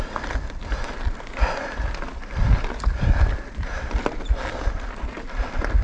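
A mountain bike rolling over a rough, rocky trail: tyres crunching on loose rock and the bike rattling with many short knocks over the bumps, under an uneven low rumble of wind on the helmet-mounted GoPro's microphone.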